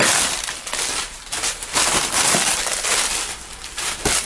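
Plastic packaging crinkling and rustling as hands rummage through a cardboard box of bagged parts and air-cushion wrap. There is a sharp crackle about a quarter second in, then scattered softer crinkles and taps.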